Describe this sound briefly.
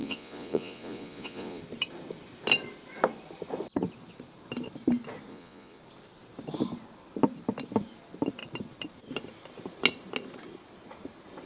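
Cooked eggplants being packed into large glass jars: irregular soft knocks and glass clinks as hands and a wooden spoon press them down against the jar.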